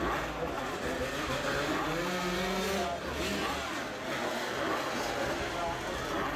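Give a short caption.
125cc racing motorcycle engines idling and revving.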